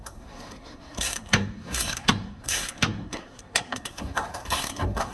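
Hand ratchet clicking in short runs of strokes as it turns the 18 mm bolts that hold the rear brake caliper, loosening them to take the caliper off.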